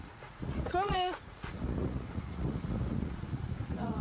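One short, high-pitched voice call about a second in, rising then held, from a person calling a dog back, over a low rustling background.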